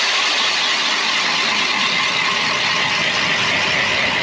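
Battery-powered ION electric ice auger running steadily as it drills down through lake ice.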